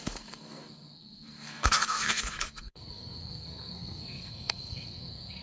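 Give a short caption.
Footsteps rustling and crunching through dry leaf litter over a steady high insect drone.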